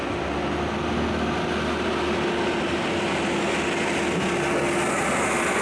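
Piper J-3 Cub's light piston engine and propeller droning steadily in flight, one held engine note, growing slightly louder toward the end.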